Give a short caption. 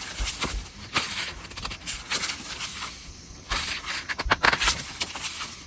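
Pages of a glossy photobook being turned one after another: paper rustling and sliding, with many small clicks and taps of long acrylic nails against the pages.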